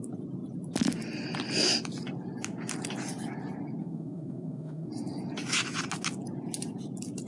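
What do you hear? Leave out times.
Scattered small clicks and scrapes of butterfly beads and thin craft wire being handled and twisted.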